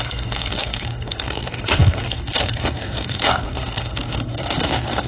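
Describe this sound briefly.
A trading card pack being torn open and unwrapped by hand: irregular crinkling and tearing of the wrapper, with a few sharp cracks.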